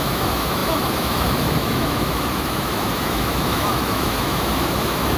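Overflow from a full village tank spilling over a stone weir and tumbling down rocky steps: a steady rush of falling water.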